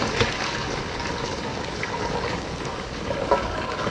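Vegetable broth poured from a cooking pot into a large stainless-steel bowl: a steady splashing stream of liquid, with a couple of light clinks near the end.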